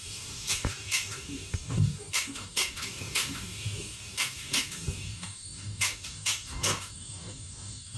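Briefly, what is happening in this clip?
Baby monkey sucking at the teat of a plastic feeding bottle.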